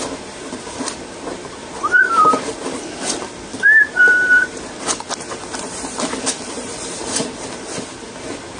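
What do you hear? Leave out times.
Boston Terrier puppy gnawing and pawing at a cardboard tube.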